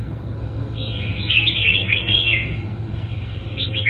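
Red-whiskered bulbul singing: a run of bright chirpy notes from about a second in to nearly three seconds, then a short phrase near the end.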